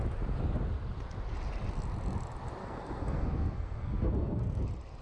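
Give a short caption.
Wind buffeting the microphone over small waves washing up on a sandy beach, the surf rising and falling in slow surges.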